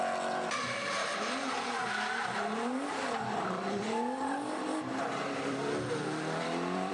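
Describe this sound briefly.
Drift cars' engines revving hard, pitch swinging up and down again and again as they slide through the corners, over tyre squeal from the sliding rear wheels.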